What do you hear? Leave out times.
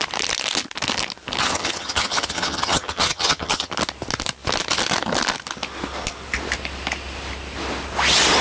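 Crinkly plastic toy packaging bag rustling and crackling in quick irregular strokes as it is handled and opened.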